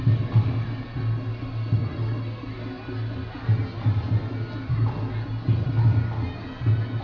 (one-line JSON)
{"title": "New Taipei City Government, Taiwan - Walking in the City Hall lobby", "date": "2015-09-20 11:07:00", "description": "Walking in the City Hall lobby", "latitude": "25.01", "longitude": "121.47", "altitude": "22", "timezone": "Asia/Taipei"}